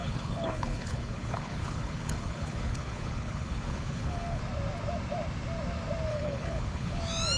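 Birds calling: a quick run of high chirps at the start, a string of low wavering whistled notes through the second half, and a fast trill of rising notes about seven seconds in, over steady low background noise.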